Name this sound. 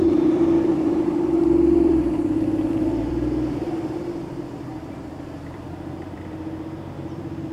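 car engine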